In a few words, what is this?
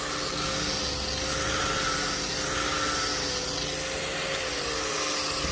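power tool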